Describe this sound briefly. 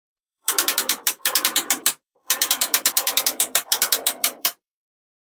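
Small magnetic balls clicking and snapping together as pieces and window frames are set into a magnetic-ball model.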